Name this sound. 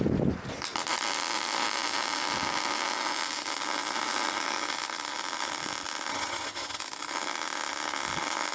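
arc welder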